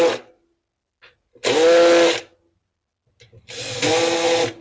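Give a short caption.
Cordless drill-driver running in five short bursts as it drives the screws that fix the washing machine's stainless-steel basket to its hub. The motor whine rises and falls in pitch with each run.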